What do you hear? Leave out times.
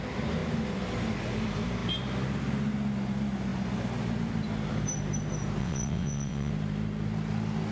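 Gumpert Apollo's twin-turbo V8 running steadily at low revs as the car creeps past in slow traffic.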